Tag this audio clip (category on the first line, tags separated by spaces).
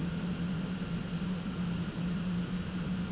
Soundscapes > Nature
alice-holt-forest field-recording meadow natural-soundscape soundscape